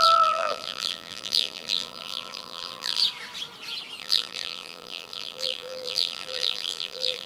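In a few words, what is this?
rooster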